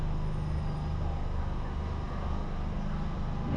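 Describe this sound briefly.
London Underground Jubilee line train standing at the platform with a steady low hum.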